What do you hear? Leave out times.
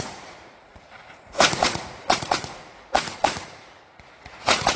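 Competition pistol (USPSA Open-division racegun) firing rapid shots in quick pairs and longer strings, with short pauses between strings where the shooter moves between positions.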